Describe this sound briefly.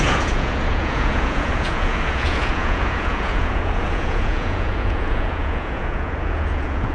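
Boeing 787-9 Dreamliner's twin turbofan engines at takeoff thrust during the takeoff roll: a loud, steady rumble with a faint whine, fading somewhat as the airliner accelerates away down the runway.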